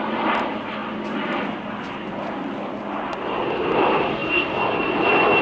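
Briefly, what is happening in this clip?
Beriev Be-200ES amphibious jet's two turbofan engines running through a low display pass, a continuous jet noise whose tone shifts and sweeps as the aircraft moves overhead.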